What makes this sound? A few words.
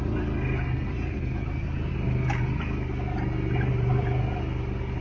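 vehicle engine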